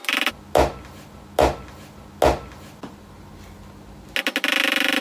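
Push-down spinning whisk working through butter and icing sugar in a bowl: a short rattle, then three separate clacks about a second apart, then a longer buzzing rattle near the end.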